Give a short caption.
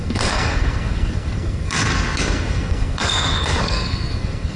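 Badminton rally in a large gym.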